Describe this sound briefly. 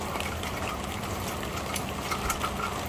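Rain falling on a corrugated metal roof, heard from beneath: a steady patter with scattered louder drops ticking on the sheet metal.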